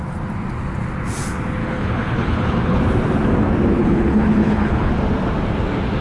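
Steady low wind rumble on the microphone, with a faint distant engine drone that swells around the middle and a brief hiss about a second in.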